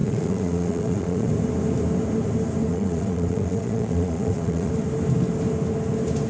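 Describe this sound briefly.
Cabin noise inside a MAZ-105 articulated city bus under way: steady drivetrain running noise with a constant whining tone over a lower hum.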